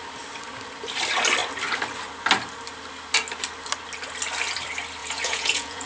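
Water splashing and sloshing in a galvanized steel bucket as a freshly parkerized steel box is dunked and swished in cold rinse water, starting about half a second in, in irregular splashes.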